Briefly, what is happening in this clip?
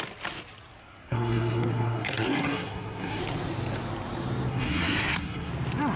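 A large concrete corner block scraping and knocking as it is pried along with a metal bar onto a wooden sled.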